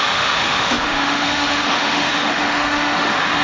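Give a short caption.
Electric countertop blender motor running steadily, grinding soaked beans, onion and chilli into a thick batter: a loud, unbroken whir with a steady hum.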